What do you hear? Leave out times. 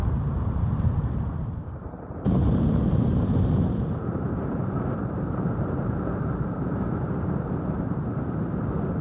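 Speedboat running at speed over open sea: a steady, loud mix of engine, water rushing past the hull and wind buffeting the microphone.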